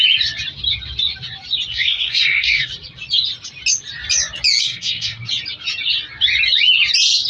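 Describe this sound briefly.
A flock of cockatiels chirping and calling without pause, many short high calls overlapping into a continuous chatter.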